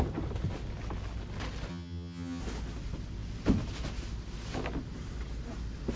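Wind on the microphone, with a few soft knocks and rustles of a plastic grocery bag and a paper-towel pack being set down on a concrete doorstep; the sharpest knock comes a little past halfway.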